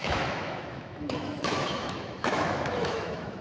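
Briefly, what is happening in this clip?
Badminton rally: rackets striking the shuttlecock in a quick exchange of sharp hits.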